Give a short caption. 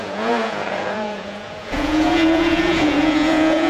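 Race car engines at full throttle.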